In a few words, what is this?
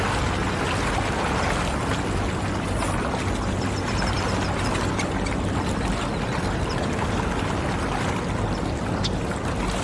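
flowing water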